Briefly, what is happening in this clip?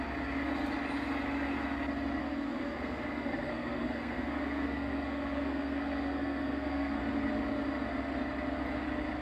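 A steady machine hum with a low whining tone that steps up and down in pitch a few times.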